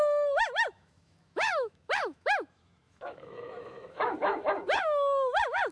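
Small dog barking aggressively: long yelping barks that fall in pitch, with short sharp barks between them and a stretch of rough growling about three seconds in.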